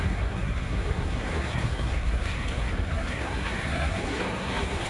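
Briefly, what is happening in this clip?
Industrial waste shredder running steadily with a heavy, continuous grinding rumble as its cutter shafts chew through mixed plastic waste and a steel-caged IBC tote.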